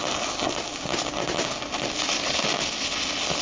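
Plasma cutter arc from a P80 torch on a 40-amp machine, run with no air flowing: irregular crackling and popping over a steady hiss. With no air to form and cool the plasma, the arc burns the steel's surface and the nozzle rather than cutting.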